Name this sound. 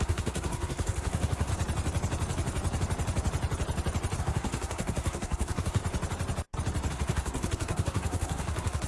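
helicopter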